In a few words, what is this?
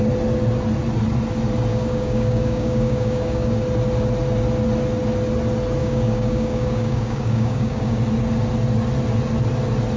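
turboprop engine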